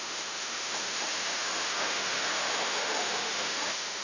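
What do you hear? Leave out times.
Water from a kitchen faucet gushing into a large industrial cooking kettle of liquid.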